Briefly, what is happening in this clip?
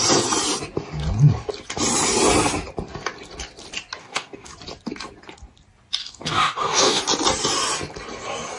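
Close-miked wet eating sounds: chewing, sucking and slurping braised head meat eaten by hand in a thick spicy sauce, with heavy breathing through the nose and mouth.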